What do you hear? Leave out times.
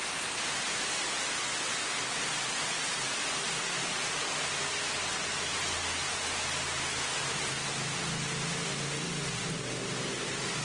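Steady rushing noise of wind and rain on the microphone. Under it.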